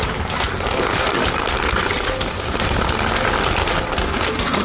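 Lego train running along plastic Lego track, heard from a camera riding on it: rapid, irregular clicking and rattling over a low rumble.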